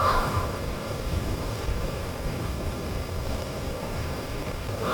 envole doie sauvage, chateau de dampiere
enregistré lors du tournage Louis XVI la fuite à varennes darnaud selignac france 2
Dampierre-en-Yvelines, France